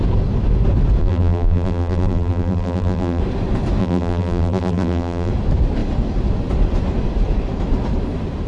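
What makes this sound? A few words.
freight train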